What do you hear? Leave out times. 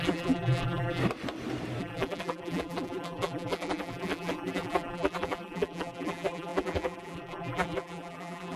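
Ichibata Electric Railway 3000 series electric train (ex-Nankai 21000 series) running along the line, its wheels clicking over the rail joints.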